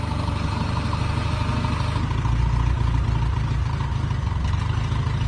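Old farm tractor's engine running steadily at a low, even idle while it works its front-end loader, with a hiss over the first two seconds.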